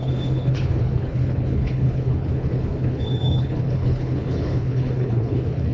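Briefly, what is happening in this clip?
Phoenix modular traction elevator car travelling upward, heard from inside the cab as a steady low hum.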